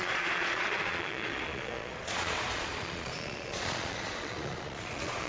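Audience applause dying away in a large sports hall, then two sharp badminton racket strikes on the shuttlecock about a second and a half apart, ringing briefly in the hall.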